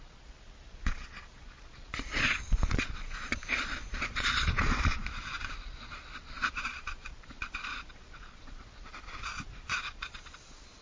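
Breathing through a full-face gas mask, with louder scraping and rustling from about one and a half to five and a half seconds in.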